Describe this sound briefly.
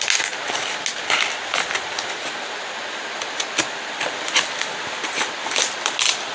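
A phone's package being opened by hand: irregular sharp clicks and short rustles of packaging over a steady background hiss.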